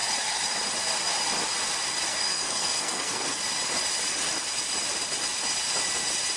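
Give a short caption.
Jet engines running steadily on a carrier flight deck: a loud rushing roar with a high, steady whine.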